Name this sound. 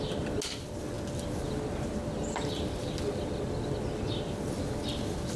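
pruners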